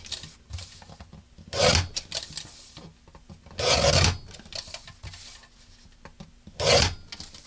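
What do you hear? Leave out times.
Small sliding-blade paper trimmer cutting through patterned cardstock panels.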